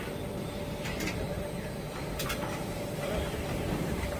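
CNC bearing inner-ring grinding machine running with a steady hum. Two short hisses come about a second in and again near the middle.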